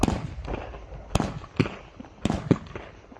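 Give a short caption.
A 20-shot, 500-gram consumer fireworks cake firing one shot at a time.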